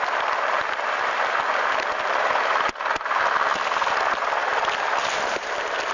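Steady, loud rushing of water, an even hiss with little low rumble, that briefly drops out near the middle.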